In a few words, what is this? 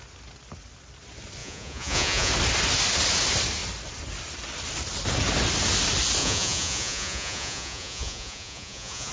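wind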